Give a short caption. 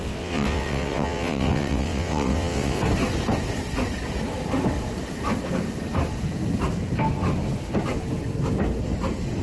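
Steam locomotive, a BR Standard Class 4 4-6-0, moving slowly.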